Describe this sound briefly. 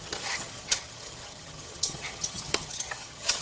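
A Yorkshire terrier and miniature schnauzers scuffling in play over a toy hedgehog: scattered taps and scrapes of paws and claws.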